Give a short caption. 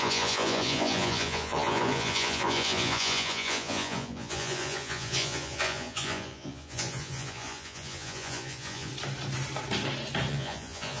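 A stiff brush scrubbing the soapy steel case of an old HCL desktop PC, bristles scraping over the sheet-metal chassis. Scattered knocks and clinks come as the case is handled.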